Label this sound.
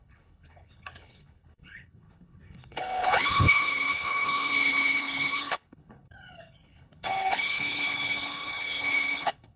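drill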